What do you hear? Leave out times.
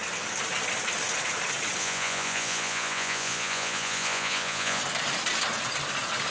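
Tractor-mounted wheat reaper at work: the tractor engine running under load mixed with the fast clatter of the cutter bar and conveyor and the hiss of stalks being cut and thrown aside, loud and steady.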